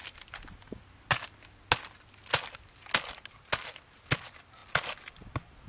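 A claw hammer strikes a crumbled energy bar and its plastic wrapper on grassy ground. There are about ten sharp blows at a steady pace, a little under two a second.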